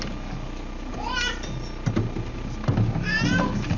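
Two faint, high, wavering cries of a person's voice, one about a second in and one past three seconds, with a couple of soft knocks between them.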